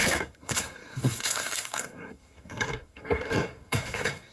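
Cardboard blaster box being opened and foil-wrapped trading card packs handled and set down: a string of short, irregular crinkles and rustles, the loudest right at the start.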